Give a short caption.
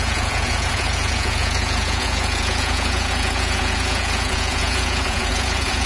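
Vintage Red Wing four-cylinder inboard marine engine being started.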